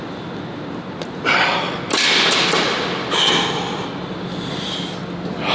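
A lifter breathing hard, with a few forceful exhales, while getting a pair of 110-pound dumbbells up to his shoulders for a seated press. Two sharp knocks of the heavy dumbbells come a little over one and a half seconds in, the first being the loudest sound.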